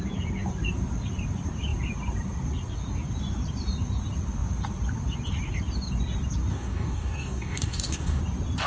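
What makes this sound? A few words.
cast net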